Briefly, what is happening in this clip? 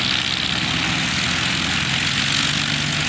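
Piston engines and propellers of light single-engine taildragger planes taking off from a grass strip, a loud, continuous drone.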